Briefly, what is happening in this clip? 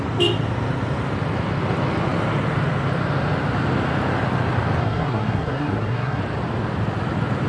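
Steady motor-vehicle noise, a rumble with a low hum.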